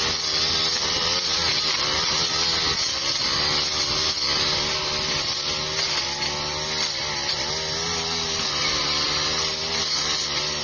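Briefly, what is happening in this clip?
Honda GX four-stroke backpack brush cutter running hard at high speed, its engine note wavering up and down under load as the spinning nylon line cuts through dense weeds and brush.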